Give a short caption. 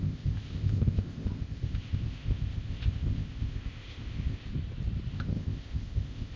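Wind buffeting an action camera's microphone: a loud, steady low rumble with gusty swells.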